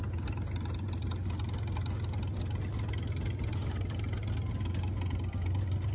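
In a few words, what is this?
tractor engine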